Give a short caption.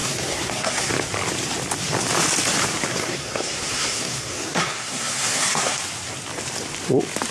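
Horses walking through fallen branches and dense undergrowth: a steady rustle of leaves brushing against horse and rider, with sharp twig snaps now and then.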